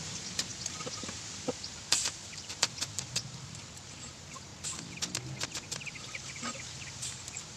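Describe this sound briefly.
TIG (argon) welding on a motorcycle exhaust header pipe: a low steady hum from the welder under the arc's hiss, broken by many sharp, irregular clicks and crackles.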